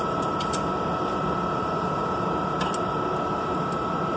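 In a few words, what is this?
screwdriver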